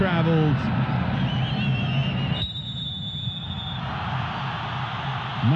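Referee's whistle blown once in a steady, shrill blast of just over a second, signalling kick-off, over the constant noise of a stadium crowd.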